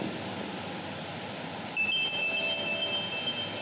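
Chimes ringing: about halfway through, several high, clear notes are struck one after another and keep ringing, over a faint steady room hiss.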